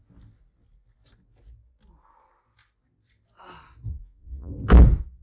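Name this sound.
thud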